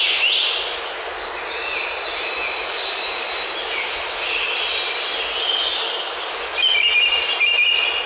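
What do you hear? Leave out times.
Several birds chirping and singing over a steady outdoor hiss.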